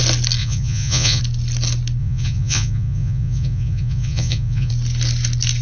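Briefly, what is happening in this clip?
Hands handling costume jewelry: scattered small clicks and clinks of metal pieces and beads.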